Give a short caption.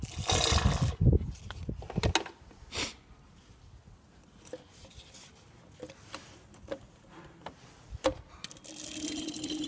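Old power steering fluid being pumped through a syringe hose into a plastic bottle.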